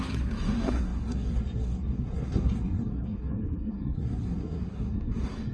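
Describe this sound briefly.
An engine running steadily as a low, even hum.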